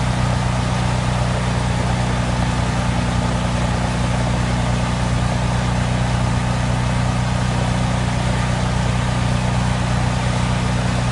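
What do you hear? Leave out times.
Sawmill engine running at a steady speed, an even, unchanging engine note.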